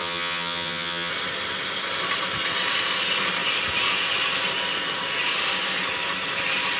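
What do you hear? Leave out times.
Band saw running, its blade cutting through a small wooden block: a steady motor hum under a hiss of sawing.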